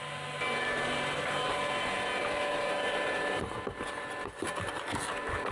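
A small inverter stick welder's cooling fan hums steadily for about three seconds. It then gives way to gritty scraping and light irregular knocks as a hot cast iron skillet is set into dry sand and buried, so it cools slowly after welding.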